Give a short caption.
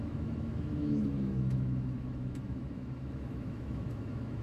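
Heavy truck's diesel engine running as the loaded rig moves slowly.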